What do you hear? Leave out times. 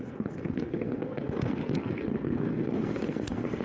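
Fireworks crackling and popping in quick, irregular succession.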